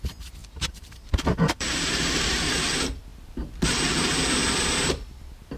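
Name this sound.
power drill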